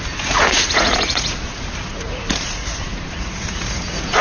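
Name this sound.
grass rustling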